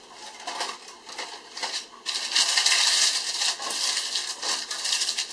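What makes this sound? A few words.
paper liner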